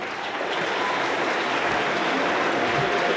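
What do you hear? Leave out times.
Audience applause in a hall.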